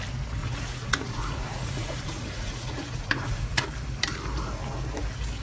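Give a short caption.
Sambal (chili paste) frying in oil in a pan with a steady sizzle, stirred with a wooden spoon that knocks and scrapes against the pan a handful of times.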